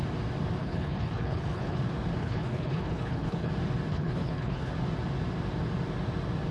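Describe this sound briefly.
Seat Ibiza's naturally aspirated 1.0-litre three-cylinder engine held steady just over 6,000 rpm in fifth gear at full throttle near top speed, about 207 km/h. It is heard inside the cabin, mixed with wind and road noise.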